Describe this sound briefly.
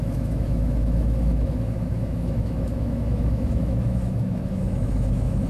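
Truck's diesel engine running with road and tyre noise, heard from inside the cab while driving; the engine note changes a couple of times as the speed varies.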